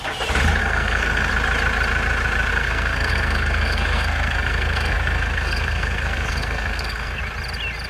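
An engine idling steadily. It comes in suddenly about half a second in and fades slowly near the end, with a faint high ticking about twice a second over it.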